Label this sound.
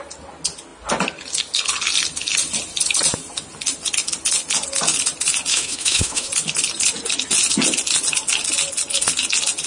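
frying oil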